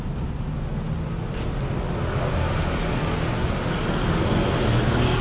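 Road traffic with a motor vehicle's engine running and growing gradually louder as it draws near.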